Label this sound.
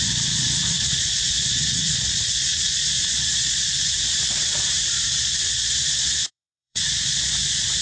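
insects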